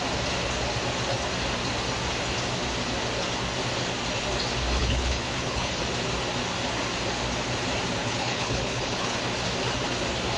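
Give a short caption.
Steady, even rush of aquarium water circulation and aeration, over a faint low hum.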